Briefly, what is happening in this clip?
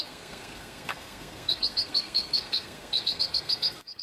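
A young domestic chick peeping: quick runs of short, high peeps, each falling in pitch, in clusters with short pauses between them. The background hiss drops away and comes back abruptly a few times.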